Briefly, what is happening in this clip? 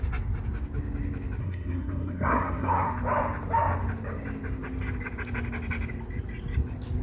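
Wolfdogs panting, in three bouts of quick, rhythmic breaths over a low rumble.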